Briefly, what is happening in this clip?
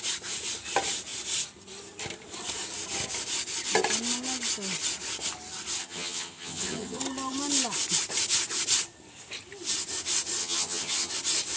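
Bare hand scrubbing a soot-caked cooking pot with wet gritty paste: a fast, even, gritty rasping of rubbing strokes, with a few brief pauses. The soot is being scoured off the pot without a scouring pad.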